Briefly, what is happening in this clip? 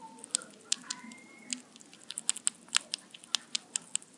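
Baby dwarf lemur chewing a grasshopper.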